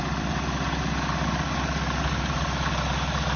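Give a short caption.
Weight-shift microlight trike's engine and propeller running steadily while it taxis.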